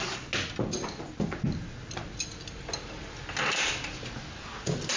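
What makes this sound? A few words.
tie-down strap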